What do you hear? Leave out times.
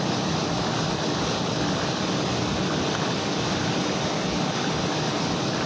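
Roll-to-roll printing machine running steadily as a printed web of film feeds over its rollers: a loud, even, continuous mechanical noise.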